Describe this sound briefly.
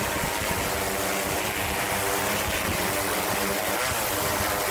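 DJI Agras MG-1S agricultural spraying drone's rotors humming steadily in flight.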